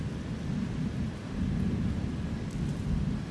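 Rolling thunder rumbling, swelling about half a second in and loudest in the second half before easing, over a steady hiss of rain.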